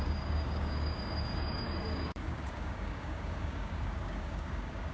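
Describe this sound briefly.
Steady road traffic noise with a heavy low rumble.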